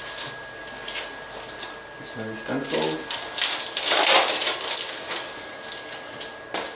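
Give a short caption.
Hands handling a plastic stencil and its clear packaging on a craft mat.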